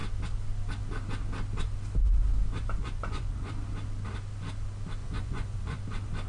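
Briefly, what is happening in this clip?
Coloured pencil scratching faintly on paper in many short, quick strokes as fur is drawn, over a steady low hum.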